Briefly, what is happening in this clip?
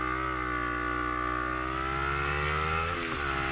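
Sport motorcycle's engine pulling away and accelerating.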